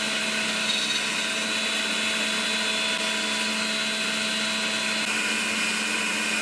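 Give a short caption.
Makera Z1 desktop CNC mill's spindle at 13,000 rpm driving a 1/8-inch three-flute end mill through aluminium, cutting a pocket. A steady whine of several tones.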